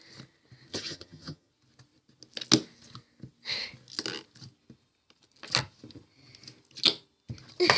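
Blue slime being squished and pressed into a plastic tub by hand: scattered wet squelches and sharp clicks, with a few louder snaps, the loudest near the end.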